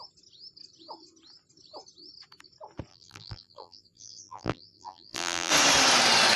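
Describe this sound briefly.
Birds chirping, with scattered light taps and knocks.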